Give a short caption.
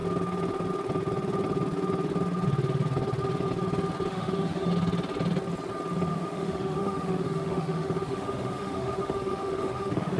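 CNY E900 computerised embroidery machine stitching a design: the needle runs in a fast, steady rhythm over a motor hum.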